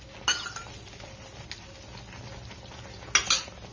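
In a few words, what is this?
frying food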